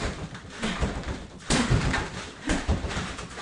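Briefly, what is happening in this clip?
Strikes landing on a Century freestanding heavy bag: punches, elbows and kicks thudding into the bag.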